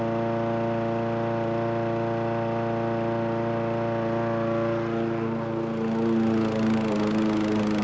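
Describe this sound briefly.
Home-built remote-control lawnmower running with a steady drone that has a clear pitch.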